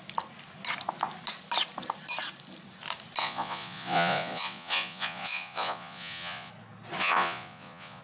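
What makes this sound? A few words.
spoon and bowl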